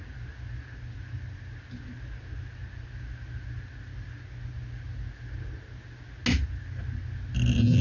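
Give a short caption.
Rifle scope elevation turret with 0.1 mrad clicks being turned by hand: a long run of small, quiet detent clicks.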